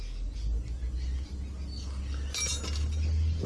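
Two sharp metallic clinks about a second apart in the second half, a small hand tool knocking against a metal moulding box, over a steady low hum.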